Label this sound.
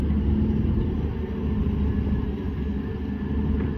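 excavator engine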